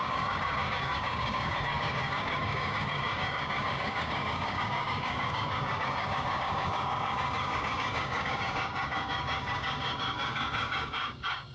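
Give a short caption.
HO scale model freight cars rolling along the track, a steady rush of metal wheels on rail that grows fainter as the train passes.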